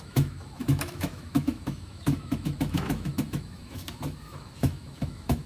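Irregular hand taps and knocks on a wooden cajón, about two or three a second, each with a low thud, along with knocks from drum shells being handled and stacked.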